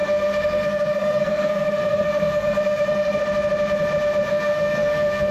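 GEPRC MOZ-7 long-range FPV quadcopter's motors and propellers in cruise flight, a steady whine holding one pitch over a rushing noise, heard from the onboard camera.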